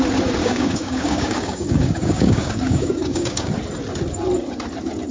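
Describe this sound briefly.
A flock of domestic pigeons cooing continuously.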